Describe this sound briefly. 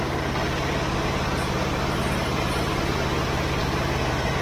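Diesel semi-truck engine idling.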